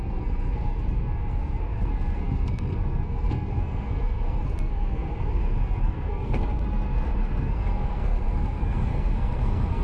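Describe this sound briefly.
Road-bike riding noise.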